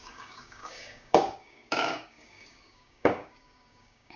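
Three sharp knocks of objects being handled and set down, the first about one and a half seconds in and the last just past three seconds.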